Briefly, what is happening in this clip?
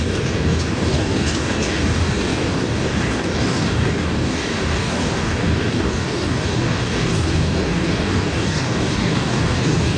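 Freight cars of a mixed freight train rolling past close by: a steady, loud rumble of steel wheels on rail, with the wheels clicking over the rail joints.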